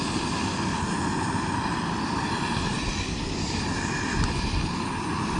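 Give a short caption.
Portable gas camping burner running turned right up, its flame giving a steady, even rushing hiss as the pot heats.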